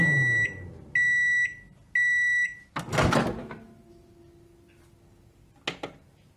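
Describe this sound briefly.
Microwave oven running with a steady hum that winds down.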